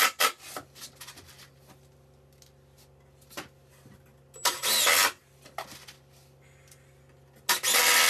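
Cordless driver sinking 2½-inch deck screws into 2x4 lumber. There are a few quick trigger pulls at the start, a half-second run about four and a half seconds in, and a longer run near the end as a screw is driven home.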